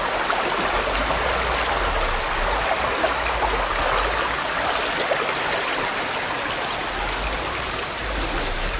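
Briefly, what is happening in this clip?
Shallow mountain creek flowing over a gravel bed: a steady, even rush of water.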